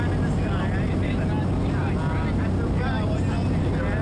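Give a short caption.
Jump plane's engine and propeller droning steadily, heard from inside the cabin, with voices under the engine noise.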